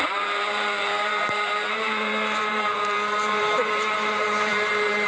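Remote-controlled model boat's motor running at speed, a steady pitched whine that holds one note.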